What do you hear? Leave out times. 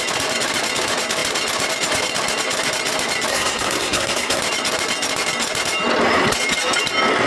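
Hot steel being forged: a mechanical power hammer pounds the bar in rapid strokes.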